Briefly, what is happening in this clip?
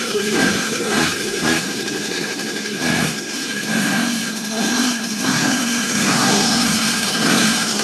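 Small mini dirt bike engine running while being ridden, its pitch rising and falling again and again as the throttle is opened and eased off.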